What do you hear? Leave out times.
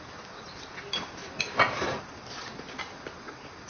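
Close-up eating sounds: a man chewing and smacking his lips on a steamed bun.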